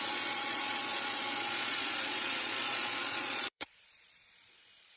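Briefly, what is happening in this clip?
A few handling clicks.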